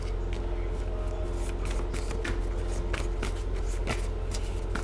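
A deck of tarot cards being shuffled and handled by hand: irregular papery clicks and flicks, with a few sharper taps of the cards.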